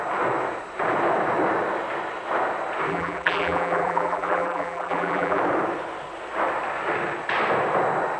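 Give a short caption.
Rotative steam beam engine by James Watt & Co. running at about 11 strokes a minute.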